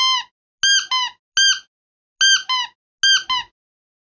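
Rubber squeaky dog toy shaped like a ball of yarn, squeezed by hand: about nine short squeaks, mostly in quick pairs, each one falling in pitch at its end.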